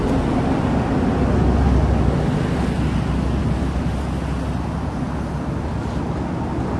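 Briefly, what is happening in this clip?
Steady road-traffic noise.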